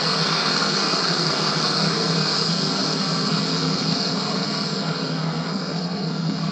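F-16 fighter jet's engine running, a loud, steady jet roar with no rise or fall during the pass.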